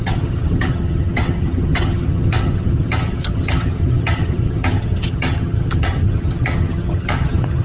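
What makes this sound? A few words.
car charger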